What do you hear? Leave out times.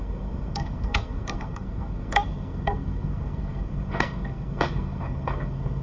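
Small metal parts clinking and tapping as they are handled, several clicks with a short metallic ring.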